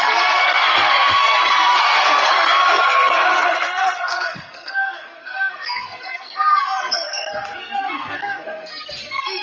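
Gym crowd cheering and shouting for about four seconds after a made basket, then settling to scattered voices with a basketball bouncing on the hardwood floor.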